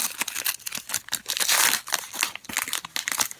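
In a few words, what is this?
card pack wrapper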